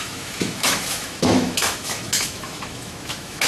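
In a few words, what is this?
tree climbing device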